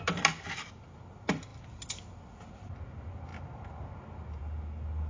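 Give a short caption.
Steel pliers clinking and clattering against a steel casting mold and a lead pot.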